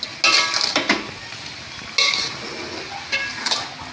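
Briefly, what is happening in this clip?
Metal spatula scraping and clanking irregularly against an aluminium wok while stirring beef srondeng (toasted grated coconut with spiced beef), with a light sizzle of the mixture frying over the gas flame.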